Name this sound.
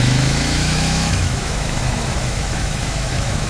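motorcycle engine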